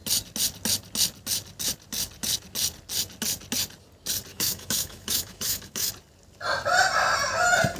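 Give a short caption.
Hand trigger spray bottle misting water onto a bonsai's growing medium.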